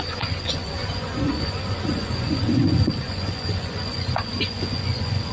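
Low, steady buzzing hum of a cluster of dwarf honeybees (Apis florea), with a brief rustle at the start and a few sharp clicks.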